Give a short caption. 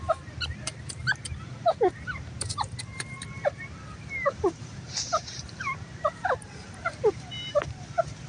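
Grey francolin giving many soft, short whistled notes in quick succession, several sliding downward in pitch, with faint clicks between them.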